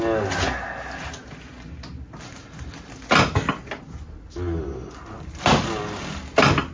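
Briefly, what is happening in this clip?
A series of about seven sharp thuds from a chiropractic adjusting table, as the chiropractor thrusts down by hand on the patient's thoracic spine.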